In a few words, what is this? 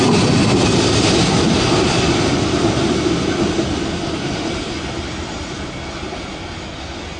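train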